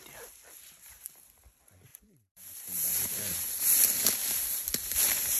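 Footsteps through dry grass and brush, with scattered crunches and snaps. The sound drops out briefly about two seconds in, then comes back louder, with a steady high hiss and low voices under the footsteps.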